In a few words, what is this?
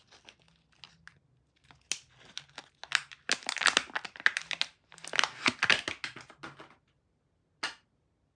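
plastic wrapper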